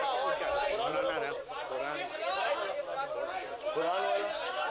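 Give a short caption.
Chatter of many men's voices at once, overlapping with no single voice leading.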